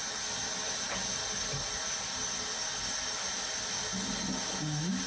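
Steady hiss of water running from a tap into a bathroom sink while a cat is washed in it. Near the end, a person's low voice hums or murmurs over it.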